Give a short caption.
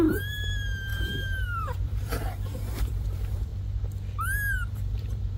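Newborn kittens mewing as they jostle to nurse.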